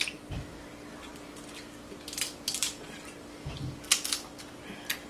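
Snow crab leg shells being snapped and cracked apart by hand: a scattering of short, sharp cracks and clicks, with soft wet sounds of the meat being sucked out between them.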